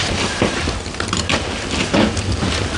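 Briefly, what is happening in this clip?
Paper and kindling catching fire in a small wood stove: faint, irregular crackles and snaps that grow busier as the fire takes hold.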